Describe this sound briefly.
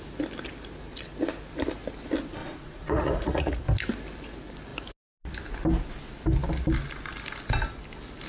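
Close-miked chewing and crunching of breaded fried chicken, with sharp crackles.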